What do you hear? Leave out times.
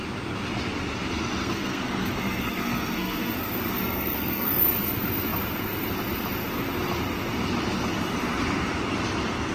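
Freight train behind a Class 189 electric locomotive rolling past.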